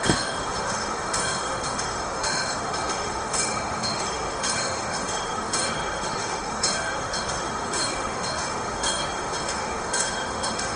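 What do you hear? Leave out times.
Electromechanical warning bell of AŽD 71 level-crossing signals ringing in a steady, even rhythm of metallic strikes, each leaving a ringing tone. Underneath runs a steady rumbling noise.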